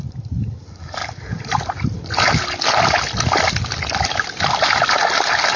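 Wet mud and shallow water splashing and slopping as a plastic basket is scooped through a mud pool and lifted, muddy water dripping and trickling through its holes. The splashing gets much louder about two seconds in.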